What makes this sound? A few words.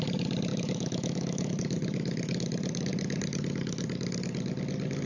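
vehicle engine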